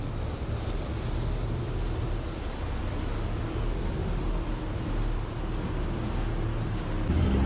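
A river tourist boat's engine running steadily under the rush of its churning wake, with wind on the microphone. Near the end the sound switches abruptly to a louder, steadier low engine hum.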